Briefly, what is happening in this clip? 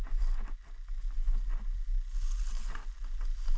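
Irregular rustling, crackling and snapping of undergrowth over a heavy low rumble on the microphone, as someone pushes through dense brush.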